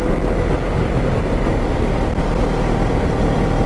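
CFMOTO NK400 motorcycle engine running steadily at cruising speed while riding, mixed with a steady rush of wind noise on the microphone.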